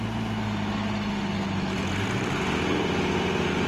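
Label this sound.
concrete pump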